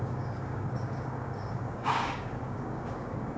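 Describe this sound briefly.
Outdoor woodland ambience: a steady low hum under a faint, even noise, with scattered faint high bird chirps.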